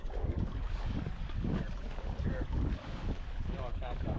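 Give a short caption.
Wind buffeting the microphone on a small boat at sea, with the gusting low rumble of wind noise over the sound of open water.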